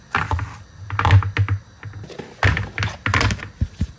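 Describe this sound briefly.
Scattered clicks, taps and scrapes of kitchen handling: a metal spoon working batter in a ceramic bowl, and breadcrumbs tipped from a plastic tub onto a woven wicker tray.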